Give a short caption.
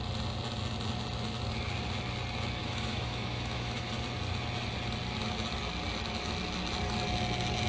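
Old Broan ceiling bathroom exhaust fan running loudly and steadily: a low motor hum with a thin steady whine above it over the rush of air.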